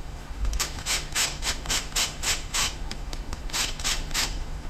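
A knife sawing through a crisp, fried brick-pastry (dyoul) roll: a run of sharp crackling crunches, about five a second, starting about a second in and stopping near the end.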